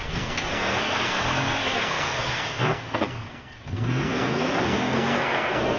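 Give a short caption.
A rush of splashing mud opens the clip.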